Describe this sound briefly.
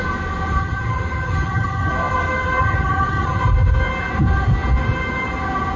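Emergency vehicle sirens sounding as steady, sustained tones.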